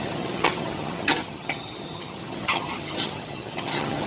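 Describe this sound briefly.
Steel spatulas clanking and scraping on a flat iron griddle with sizzling, as kothu parotta is chopped and turned. The strikes come irregularly, a few at a time, over a steady background hiss and hum.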